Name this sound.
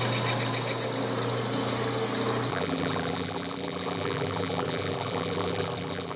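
drill press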